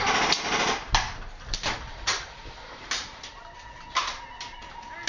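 Airsoft gunfire: irregular single sharp cracks, about ten over a few seconds, with several close together near the end.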